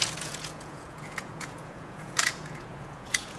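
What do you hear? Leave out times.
Dead saplings being pushed over and dragged through dry brush: twigs and branches cracking and snapping in irregular sharp cracks.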